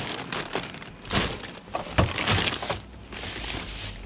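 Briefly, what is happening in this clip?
Plastic carrier bags crinkling and rustling as gloved hands dig through them and pull them open.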